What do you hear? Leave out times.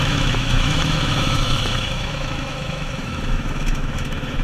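KTM supermoto's single-cylinder engine running under way, heard from an onboard camera with wind rushing over the microphone.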